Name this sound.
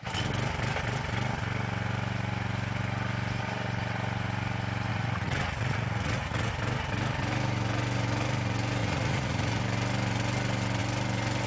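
tiller engine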